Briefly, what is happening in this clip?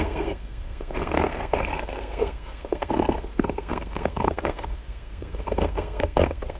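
Fingernails slowly scratching the textured fabric surface of a sunglasses case, in repeated rough strokes with short pauses between them.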